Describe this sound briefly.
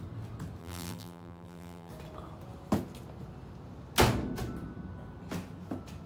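Rummaging through cardboard boxes and clothes in a dumpster with a grabber stick: rustling and knocks.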